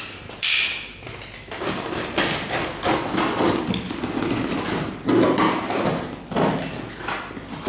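Utility knife slicing through packing tape on a cardboard box, with cardboard scraping and rustling: two sharp sounds near the start, then a run of irregular scratchy cutting strokes.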